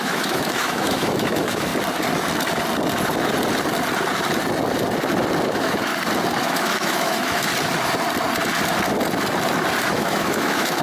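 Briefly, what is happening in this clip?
Dog sled runners sliding over packed snow, a steady crunching hiss.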